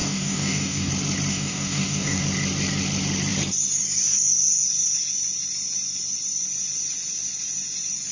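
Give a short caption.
Ultrasonic homogenizer probe and vacuum pump running while degassing a liquid under vacuum: a steady machine hum with a high hiss.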